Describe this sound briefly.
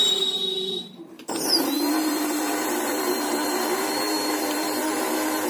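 Small brushless DC outrunner motor, driven by a 30 A ESC, whirring at high speed.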